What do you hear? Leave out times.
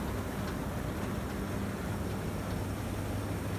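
Combine harvester with a MacDon draper header running steadily under load while cutting oilseed rape: a continuous machine drone with a steady low hum.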